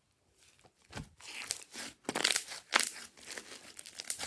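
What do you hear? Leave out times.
Glossy slime being squished, pressed and stretched by hand, giving off irregular sticky crackles, pops and squelches in clusters.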